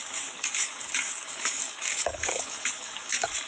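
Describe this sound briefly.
Cheese sauce bubbling and sizzling in a frying pan as it boils down.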